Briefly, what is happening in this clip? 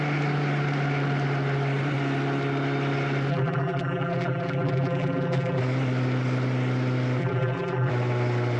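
Vehicle engine running steadily under a haze of wind noise, its note sinking slowly.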